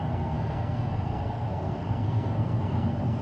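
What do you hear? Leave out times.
Erupting Mirage volcano show.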